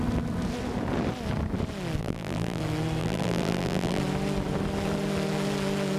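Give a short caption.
Multirotor drone's motors and propellers buzzing steadily, heard from the aircraft itself.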